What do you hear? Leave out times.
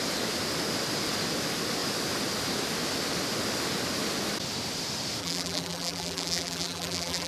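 Flooded creek water rushing over a road and around roadside posts: a steady, loud rushing noise.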